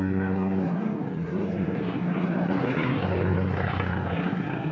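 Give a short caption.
Boeing Stearman biplane's radial engine and propeller running through an aerobatic display, the engine note rising and falling as the plane manoeuvres.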